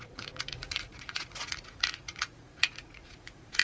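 Light, irregular clicks of buttons being pressed on a chronograph to enter the pellet weight, like typing on a small keypad.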